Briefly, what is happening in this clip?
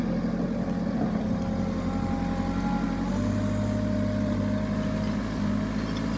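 JCB backhoe loader's diesel engine running while the machine moves.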